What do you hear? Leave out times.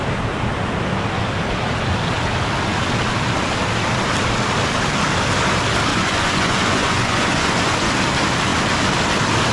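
A fast-flowing woodland stream rushing over rocks.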